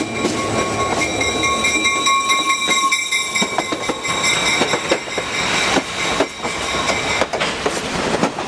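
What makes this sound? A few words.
diesel train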